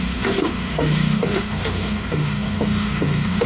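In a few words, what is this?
rooster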